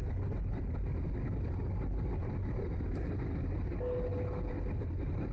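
Airliner's jet engines heard from inside the cabin during the climb just after takeoff: a loud, steady, deep noise. A short steady tone sounds for about a second, a little after three and a half seconds in.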